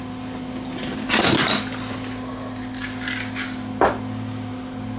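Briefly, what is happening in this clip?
Small clatters and taps of soldering tools being handled on a workbench: the soldering iron and a spool of solder picked up and set down during a touch-up of an LED joint.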